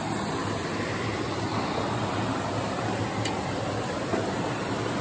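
Shallow creek water running steadily, with one faint tick about three and a half seconds in.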